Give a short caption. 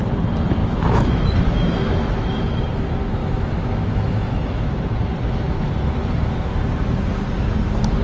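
FPV racing drone's brushless motors and propellers heard through its onboard GoPro: a steady low rumble of wind and vibration with a couple of brief knocks.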